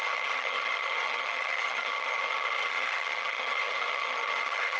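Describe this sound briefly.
Drill press running steadily, a whine with a few held tones over motor hiss, as a small twist drill bores into a wooden screwdriver handle near its shank end.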